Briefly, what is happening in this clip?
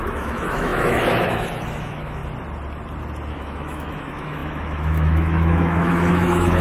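Road traffic.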